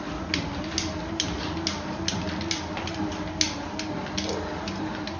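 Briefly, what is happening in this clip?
HMS H1742 elliptical trainer being pedalled.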